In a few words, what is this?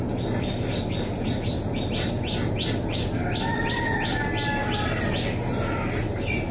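bird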